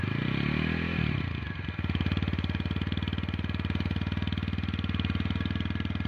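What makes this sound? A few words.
motorcycle exhaust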